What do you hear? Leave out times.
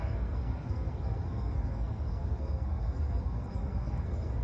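Outdoor ambience at the mist nets: a steady low rumble like distant traffic or machinery.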